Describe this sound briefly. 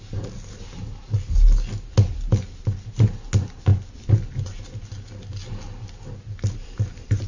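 Freshly activated glue slime being stirred and folded with a plastic spoon in a ceramic bowl: a steady stream of irregular sticky clicks and small wet pops.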